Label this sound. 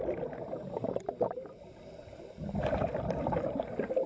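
scuba regulator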